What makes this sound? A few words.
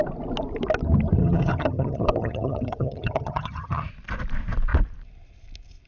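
water splash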